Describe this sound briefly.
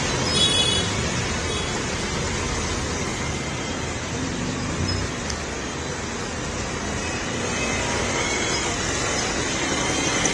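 Steady road traffic noise.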